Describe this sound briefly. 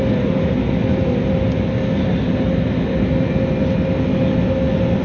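Steady engine and airflow noise heard inside an airliner's cabin as it descends, a constant low rumble with a steady hum running through it.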